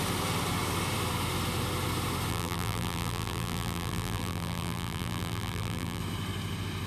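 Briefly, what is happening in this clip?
John Deere tractor's diesel engine running steadily under load, pulling a tilling implement through wet paddy soil.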